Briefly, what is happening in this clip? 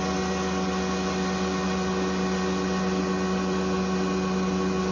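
CNC-converted Harbor Freight X2 mini mill running a face-milling pass with a 25 mm three-flute indexable end mill at about 4600 RPM.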